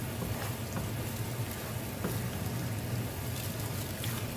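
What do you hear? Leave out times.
Shrimp paste (bagoong alamang) sizzling in oil in a frying pan, stirred with a wooden spatula, with a few sharp ticks now and then.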